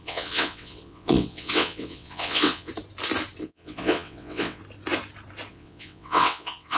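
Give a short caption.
Close-miked chewing and crunching of a fresh lettuce leaf wrapped around spicy snail salad. Louder bursts of crisp crunches come a few times, with softer chewing between.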